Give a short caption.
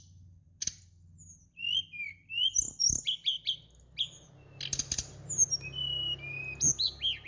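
Brown-chested jungle flycatcher (SRDC, Sikatan Rimba Dada Coklat) singing: a fast, varied run of short high chirps, whistled glides and quick trills with only brief pauses.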